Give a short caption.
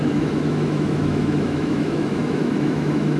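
Steady cabin noise inside a Boeing 737-700 taxiing slowly, its two CFM56 engines at taxi idle, with an even low hum.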